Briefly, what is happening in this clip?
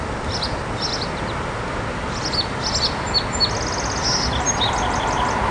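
Birds chirping in repeated clusters of short high notes over steady outdoor background noise.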